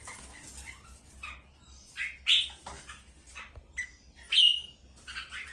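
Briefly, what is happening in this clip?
Caged red-whiskered bulbuls calling: scattered short chirps.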